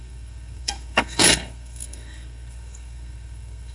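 Small metal tools handled on a fly-tying bench, heading into the whip finish: two light clicks about a second in, a short metallic clatter just after, and a faint tick near two seconds.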